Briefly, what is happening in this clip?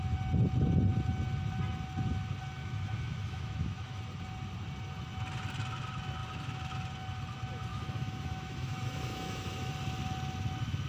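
Motorcycle engines idling and revving in a queue at a closed railway level crossing, over a steady high tone from the crossing's warning alarm.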